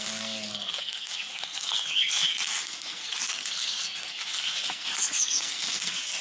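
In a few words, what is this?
cow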